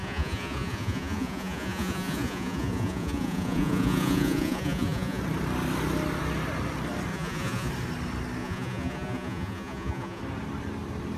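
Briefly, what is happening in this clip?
Road traffic.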